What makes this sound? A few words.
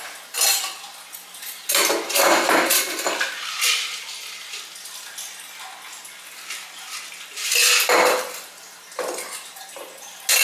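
cocktail shaker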